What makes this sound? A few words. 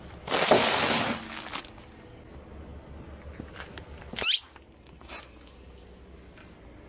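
crisp packet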